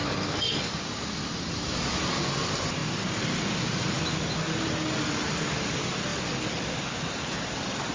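Steady traffic noise from cars, scooters and auto-rickshaws passing on a rain-wet road, their tyres and engines blending into an even hiss. A brief sharp sound stands out under a second in.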